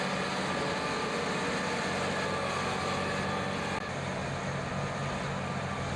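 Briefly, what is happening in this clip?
John Deere 8RT track tractor's engine running steadily under load while pulling front and rear ploughs through the soil.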